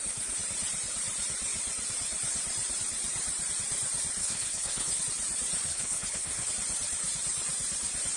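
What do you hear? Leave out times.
Walk-behind weed brush machine with a small petrol engine running steadily, its spinning brush scrubbing weeds out of the joints between paving stones. The engine drone is constant and joined by a strong, steady high hiss from the bristles on the stone.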